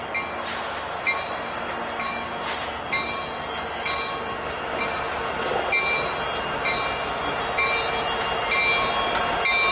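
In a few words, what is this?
locomotive bell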